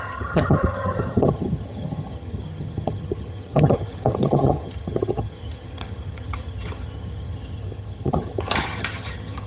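The tail of a rooster's crow, then scattered sharp clicks and soft knocks of handling, loudest about half a second in and about four seconds in, as a strawberry plug plant is set down on a tiled floor.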